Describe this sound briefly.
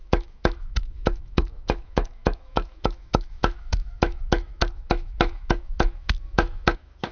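Large kitchen knife chopping raw beef liver on a thick wooden board. A few light knocks come first.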